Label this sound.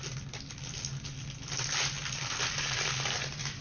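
plastic packaging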